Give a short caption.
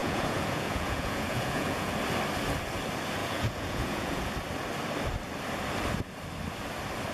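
Sea surf washing and wind buffeting the microphone: a steady rushing noise, heaviest in the low rumble, that swells and eases in loudness.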